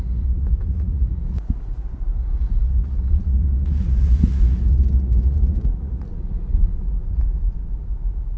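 Low road and tyre rumble inside the cabin of a moving 2021 Tesla Model 3, swelling from about two and a half to five and a half seconds in, with a brief hiss around three and a half seconds in.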